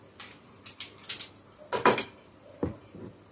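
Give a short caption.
A few light knocks and clicks of utensils and dishes being handled and set down on a table.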